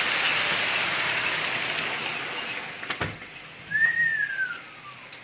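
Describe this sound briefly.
Heavy rain mixed with hail pouring down in a dense, steady hiss.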